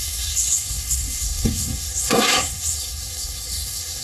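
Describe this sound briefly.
Metal spatula scraping and pushing food across the steel top of a Blackstone griddle.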